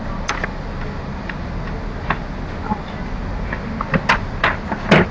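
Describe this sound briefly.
A few sharp, scattered clicks and taps over a steady low rumble of background noise.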